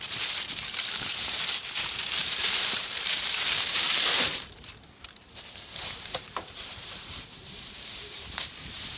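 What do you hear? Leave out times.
Plastic rubbish bags crinkling and rustling as they are pulled open and rummaged through by hand.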